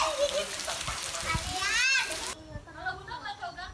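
Children shrieking and shouting at play in heavy rain: two high squeals that rise and fall, one at the start and one about two seconds in, over a steady hiss of rain. The rain hiss cuts off abruptly just past halfway, leaving quieter children's voices.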